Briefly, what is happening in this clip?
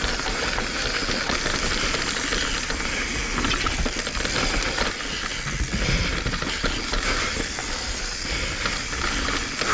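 Full-suspension mountain bike descending a rocky, rooty dirt trail, heard close up from a chin-mounted camera: a steady rush of wind and tyre noise over dirt, broken by knocks and rattles from the bike over roots and rocks.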